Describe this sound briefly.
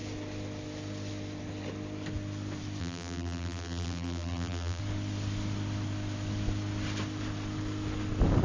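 Motor of a piragua (long river boat) running steadily under way, a constant low hum, with water rushing past the hull.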